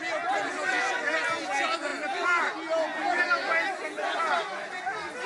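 Many voices talking at once over one another in an outdoor crowd of protesters and police, a steady babble with no one voice standing out.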